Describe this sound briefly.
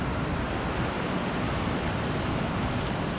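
Heavy rain pouring down, a steady dense hiss that cuts in abruptly a moment in.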